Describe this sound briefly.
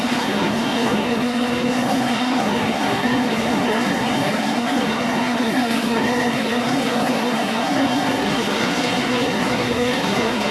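Engine of farm machinery running steadily with a constant hum.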